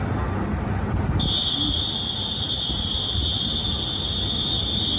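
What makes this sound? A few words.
departure buzzer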